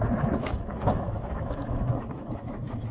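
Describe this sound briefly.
Summer toboggan sled running along its track.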